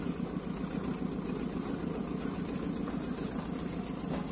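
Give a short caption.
Small narrow-gauge locomotive's engine running steadily, heard from on board as the locomotive travels along the track, with a fast, even firing beat.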